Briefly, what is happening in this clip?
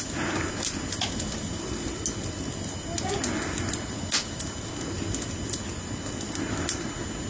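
Wood fire crackling under a cooking pot: irregular sharp pops and snaps over a low steady hiss.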